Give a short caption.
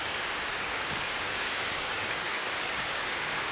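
Steady rain falling on a street, an even hiss with no breaks.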